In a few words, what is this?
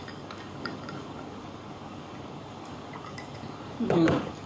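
drinking glass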